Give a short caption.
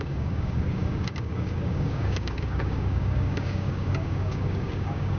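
Cabin sound of a 2002 MCI D4000 coach bus under way: the engine's low drone builds and holds for more than half the time.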